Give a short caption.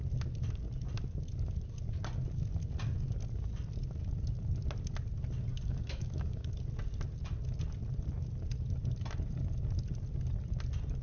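Wood fire burning in a fireplace, crackling with scattered, irregular sharp pops over a steady low rumble.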